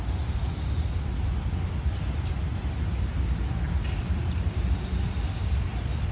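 Park ambience: a steady low rumble with faint bird chirps a few times over it.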